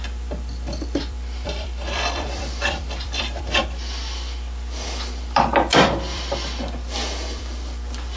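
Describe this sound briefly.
Wrench and hand tools clinking and knocking against a hand rod cutter's metal body on a wooden workbench as a nut is tightened. Scattered sharp knocks.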